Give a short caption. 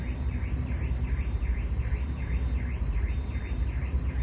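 Truck's diesel engine running at low revs, a steady low rumble heard from inside the cab.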